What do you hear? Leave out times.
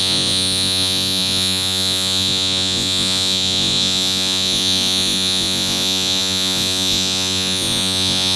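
TIG welding arc on carbon steel pipe making a steady high hiss while filler rod is fed in, with a steady low hum underneath.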